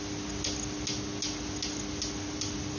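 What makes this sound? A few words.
clicks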